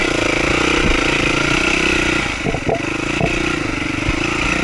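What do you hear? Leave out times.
Dirt bike engine running and rising and falling in pitch as it is ridden over a rough trail, with frequent sharp knocks and rattles from the bike over bumps.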